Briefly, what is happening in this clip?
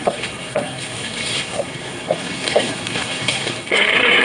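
Water buffalo grazing and wading in flooded grass: irregular short ticks and soft wet sounds as they crop grass and move through shallow water.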